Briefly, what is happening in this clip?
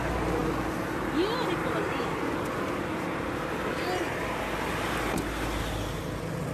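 Steady motor-vehicle noise with a low rumble that comes and goes, and muffled voices in the background.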